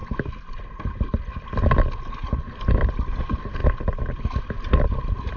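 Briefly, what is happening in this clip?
Kayak paddles dipping and splashing in lake water in irregular strokes, with low thumps.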